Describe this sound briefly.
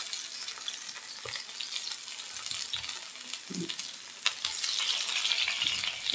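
Thick slices of sweet pumpkin sizzling in hot mustard oil in a frying pan, the sizzle swelling as more slices go in, with a few soft knocks.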